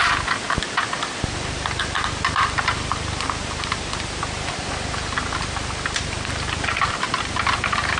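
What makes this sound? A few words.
toy train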